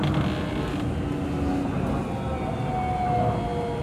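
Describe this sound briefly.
Tokyo Monorail 2000 series car running, heard from on board.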